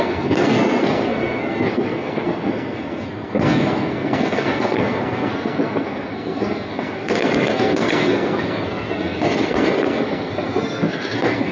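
Firecrackers and fireworks going off across the city: scattered sharp bangs and pops, the loudest about three and a half seconds in and a quick run of them around eight seconds, over a steady background din.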